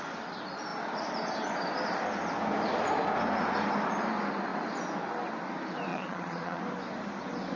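Steady city traffic noise that swells about two and a half seconds in, with faint, high bird chirps over it.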